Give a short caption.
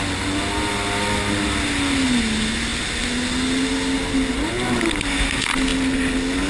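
Jet ski engine running under changing throttle, its pitch rising and falling again and again through the turns, over the hiss of water rushing past.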